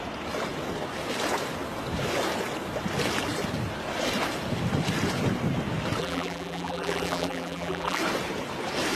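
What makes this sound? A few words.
wading footsteps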